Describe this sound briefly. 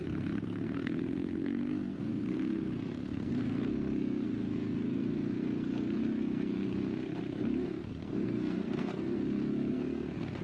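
Motorcycle engine running hard on an off-road trail, its pitch rising and falling as the throttle is worked.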